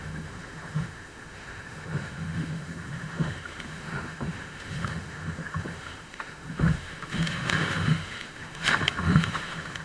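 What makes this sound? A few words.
water splashing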